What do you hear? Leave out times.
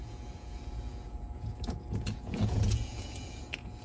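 Small clicks, taps and scrapes of hands working on a cassette deck's transport mechanism while a drive belt is fitted, over a faint steady hum.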